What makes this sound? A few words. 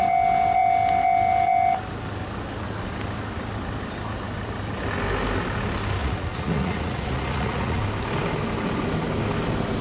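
crossing bell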